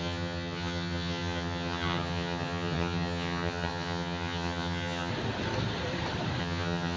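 Street traffic: a steady wash of car and pickup engines and tyre noise, with a low engine hum underneath.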